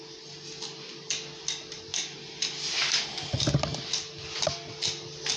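Plastic comb scratching through a child's hair in short, quick strokes, about two a second, with a louder soft thump about three and a half seconds in. A steady low hum runs underneath.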